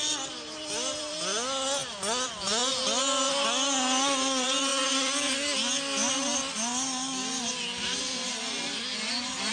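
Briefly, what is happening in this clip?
Several 1/5-scale petrol RC cars' small two-stroke engines, revving up and easing off again and again as they race around, their pitches overlapping.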